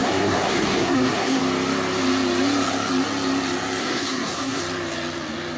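A turbo-diesel pickup truck's engine running flat out under heavy load as it drags a pulling sled, with one steady engine note that wavers a little and fades slightly as the truck pulls away.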